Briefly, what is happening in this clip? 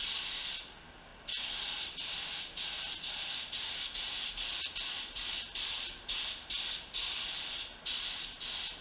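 Compressed-air gravity-feed spray gun spraying clear coat, hissing in on-off bursts as the trigger is pulled and released.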